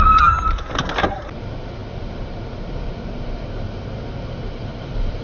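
A sudden loud crash right at the start, with clattering and banging for about a second and a half. Then the steady road and engine noise of a car driving.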